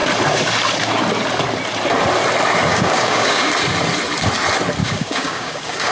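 African elephant's trunk tearing a clump of grass from the river and swishing it through the water: a rush of splashing about two seconds in, then scattered drips and small splashes.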